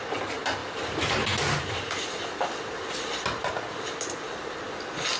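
Kitchen clatter while cooking: a string of irregular knocks and clicks, the loudest pair about one and a half seconds in, over a faint steady hum.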